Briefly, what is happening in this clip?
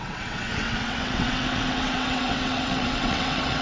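Handheld electric heat gun switched on, its fan motor spinning up to a steady hum over rushing air.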